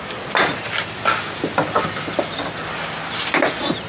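Belgard Dublin Cobble concrete pavers knocking against one another as they are set by hand: a sharp clack about half a second in, a quick double clack near the end, and lighter taps between.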